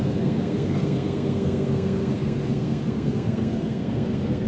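A car driving, heard from inside the cabin: a steady engine and road drone with a constant hum.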